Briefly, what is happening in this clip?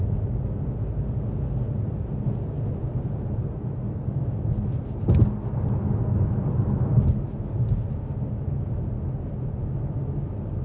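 Cabin noise of a 2024 Buick Encore GX Avenir cruising at 55 mph: steady low road and tyre rumble with wind and engine hum, measured at 58.4 decibels.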